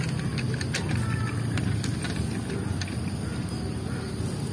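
Small electric motor of a battery-powered toy train whirring steadily while it is held, with light clicks of the plastic train cars being coupled back together by hand.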